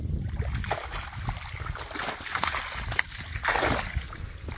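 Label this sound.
keepnet splash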